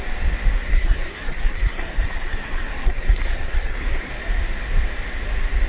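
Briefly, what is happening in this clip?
Steady background noise on an open microphone: a fluctuating low rumble under a constant hiss, with a faint steady high whine.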